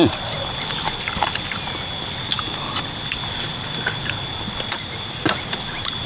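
Chewing and crunching on chicken feet with soft bones, heard as scattered sharp clicks and cracks. A brief vocal sound rises and falls in pitch right at the start.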